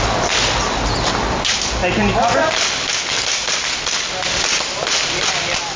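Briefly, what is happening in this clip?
Airsoft pistols firing: many sharp pops scattered irregularly, some close and some farther off.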